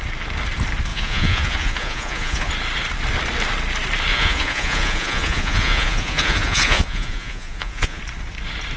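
Mountain bike ridden over a rough dirt track: wind buffeting the bike-mounted camera's microphone over the rattle and clicks of the bike on the bumpy ground, with a brief louder burst of noise about seven seconds in.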